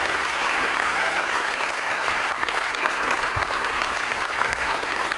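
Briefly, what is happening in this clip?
Audience applauding steadily.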